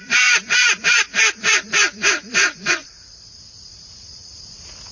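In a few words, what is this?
duck call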